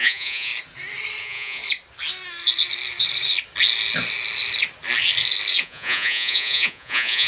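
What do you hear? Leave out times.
A young piglet squealing loud and shrill in distress as it is held and restrained in a person's hands.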